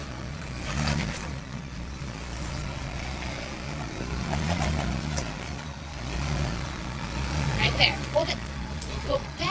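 Ford Bronco engine pulling at low speed as the truck crawls up a rock ledge, a low rumble that swells several times as the throttle is fed in. A few short, rising high-pitched sounds come near the end.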